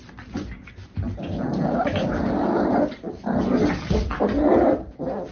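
Schapendoes puppies growling as they play-fight: one long growl starting a little over a second in, then several shorter growls.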